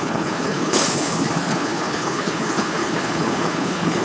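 Steady low mechanical hum of running machinery, with one sharp clack about a second in followed by a brief fading hiss.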